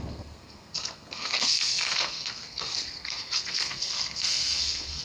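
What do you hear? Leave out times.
Scissors cutting through a paper sewing pattern along a curved line.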